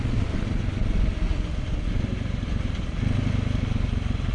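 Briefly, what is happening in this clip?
KTM 690 Enduro's single-cylinder engine running under way.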